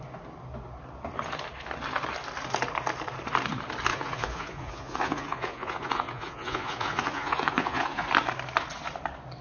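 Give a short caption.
Rustling and rattling of a wire travel cage and its carry bag as they are handled.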